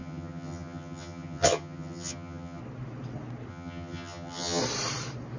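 Small handling sounds of makeup tools (an eyelash curler, then a mascara wand and tube) over a low steady hum. There is one sharp click about a second in, a fainter tick just after it, and a short rustle near the end.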